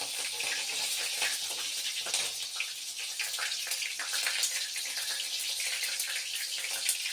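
Chopped green chillies frying in hot mustard oil with cumin and mustard seeds in a kadai: a loud, steady sizzling hiss peppered with small pops and crackles.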